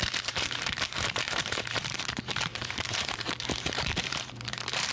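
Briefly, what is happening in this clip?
Reese's candy wrapper crinkling and crackling as fingers work it right at the microphone.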